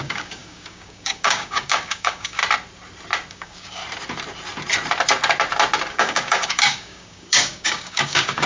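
Irregular clicks, light knocks and rattles of plastic parts and wiring being handled inside an opened projector's plastic housing during teardown, with a few sharper knocks among them.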